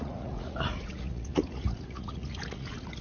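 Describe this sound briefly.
River water trickling and dripping, with a few light splashes, as a wading spearfisher moves his hands through the water beside a small boat.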